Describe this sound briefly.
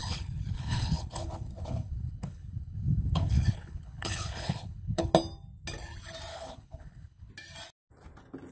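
A metal utensil scraping and clinking against the plov cauldron of hot oil in irregular strokes, with a low rumble under the busier middle stretch.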